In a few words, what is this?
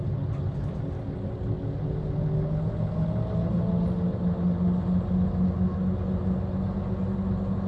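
bus engine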